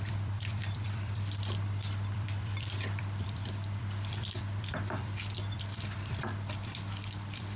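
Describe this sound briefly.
Fork mashing and stirring softened butter with herbs in a ceramic bowl: soft squishing with irregular small clicks and scrapes of the fork against the bowl, over a steady low hum.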